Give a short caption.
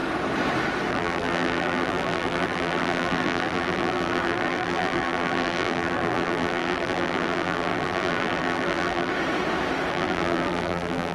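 Fire engines at a blaze running steadily, an even mechanical drone with a constant hiss over it.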